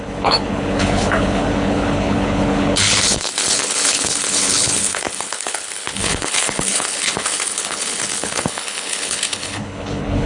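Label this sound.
arc welding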